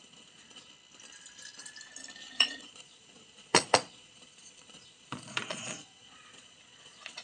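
A metal spoon clinking against a drinking glass as powdered drink mix is spooned into a glass of water: a few sharp clinks, two close together about three and a half seconds in, then a short scraping rattle, and a few light ticks near the end.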